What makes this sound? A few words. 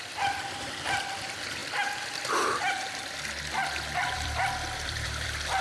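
dog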